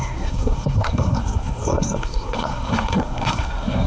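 Handheld press microphones being jostled: scattered short clicks and knocks, a few each second, with faint high chirps of birds.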